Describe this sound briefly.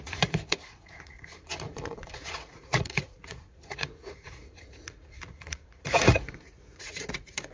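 Scattered clicks, knocks and rustling of hands working at a car's steering wheel, handling the driver's airbag module and its plastic trim.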